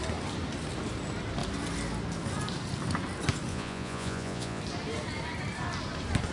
四維公園, Banqiao Dist., New Taipei City - Playground
Many people around the playground
Sony Hi-MD MZ-RH1 +Sony ECM-MS907